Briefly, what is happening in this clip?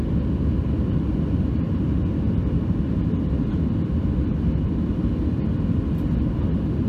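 Airbus A319 cabin noise in the climb after take-off: the steady roar of its two CFM56 engines and the rushing airflow, heard inside the cabin, with a faint steady whine over it.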